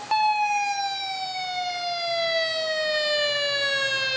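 Police motorcycle escort siren wailing in one long tone that falls slowly in pitch. It gets suddenly louder about half a second in.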